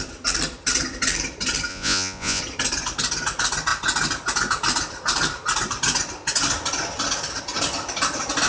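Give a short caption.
Chevrolet Corvette C3's V8 engine idling steadily, with a dense, rapid pulsing.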